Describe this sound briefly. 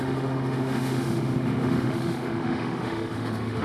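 Paddle blades of a surfski dipping and splashing in calm water, stroke after stroke, with wind on the microphone. Under it runs a steady low droning hum whose pitch shifts now and then.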